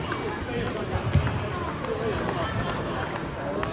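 Table tennis rally: the ball ticking sharply off the paddles and table, over a steady babble of voices in a large gym hall, with one louder low thump about one and a half seconds in.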